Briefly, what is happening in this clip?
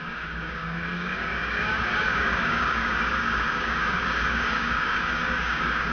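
Snowmobile engine running on the move.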